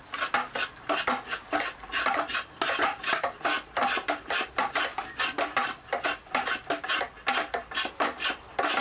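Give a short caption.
Hand adze chipping and shaving a wooden djembe shell.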